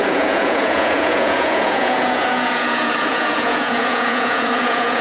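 A pack of Ferrari 458 Challenge race cars running on track, their 4.5-litre V8 engines overlapping in one loud, steady sound of several engine notes at different pitches.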